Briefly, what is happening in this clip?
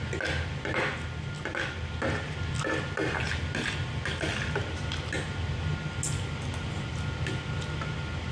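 Metal spoon and fork clinking and scraping against a plate while eating.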